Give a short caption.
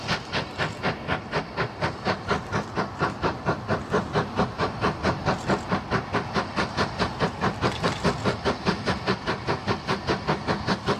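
LMS Stanier Class 8F two-cylinder 2-8-0 steam locomotive working a heavy freight train.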